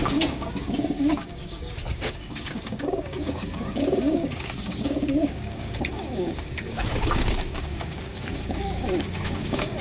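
Sialkoti pigeons cooing, several rounds of wavering coos coming and going, with a few light clicks in between.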